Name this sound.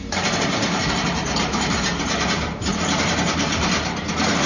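machine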